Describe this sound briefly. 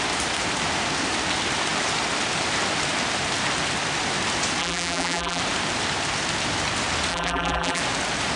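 Steady rain falling, an even hiss of drops with scattered individual drop ticks.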